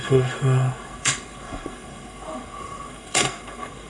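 Two sharp, snap-like clicks about two seconds apart, the second the louder, after a brief spoken "oh".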